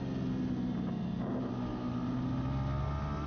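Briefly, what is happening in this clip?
Yamaha R15 V3's single-cylinder engine running at high revs under wind rush.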